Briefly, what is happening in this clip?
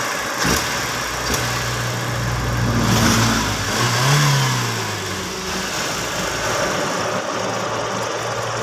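Carbureted car engine with a freshly cleaned carburetor, running and revved by hand at the throttle linkage in a series of short blips.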